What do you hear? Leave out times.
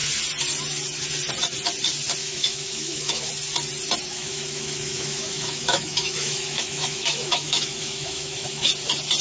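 Sliced meat hits hot oil, chili and garlic in a wok and sizzles loudly.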